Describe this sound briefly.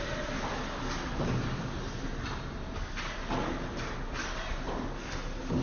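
Ice hockey play: skate blades scraping the ice, with several sharp clacks of sticks and puck, over a steady low rumble.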